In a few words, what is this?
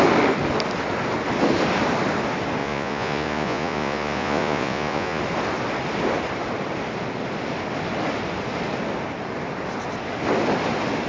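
wind noise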